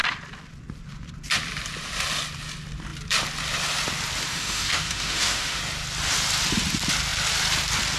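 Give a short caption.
Dry harvested chickpea plants rustling and crackling as a long wooden pole drags and shoves the heaped stalks on a cart.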